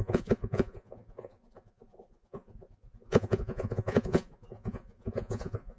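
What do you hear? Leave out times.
Computer keyboard being typed on in several quick runs of keystrokes.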